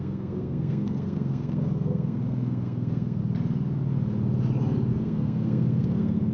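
A steady low engine drone, like a motor vehicle running, with a few faint clicks over it.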